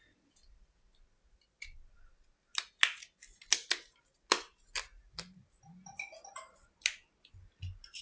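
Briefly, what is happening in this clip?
Irregular small clicks and taps of precision repair tools against an iPhone SE's glass and metal body as it is handled on a silicone work mat, with a few sharper clicks among them.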